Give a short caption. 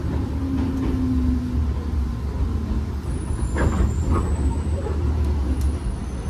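Interior running noise of a 205 series 3100 subseries electric train: a steady rumble of wheels on the rails and the traction motors, with the clatter of wheels over rail joints a few times.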